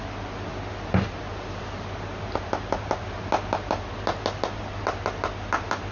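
Fingertips tapping on the metal back of a Redmi Pad SE tablet: about fifteen sharp, irregular taps over three and a half seconds, preceded about half a second in by a single louder knock as the tablet is handled.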